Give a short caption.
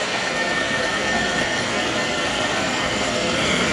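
Handheld hair dryer running steadily at close range: a constant rushing blow of air with a thin, steady high whine from its motor and fan.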